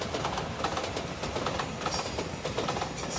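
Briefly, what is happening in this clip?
Anpanman-painted JR Shikoku limited express train passing close by.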